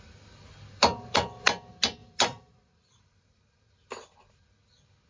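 Hammer blows on a steel bolt: five quick ringing metallic strikes about a third of a second apart, then one more strike about a second and a half later, driving the lower control arm's mounting bolt out of its bushing.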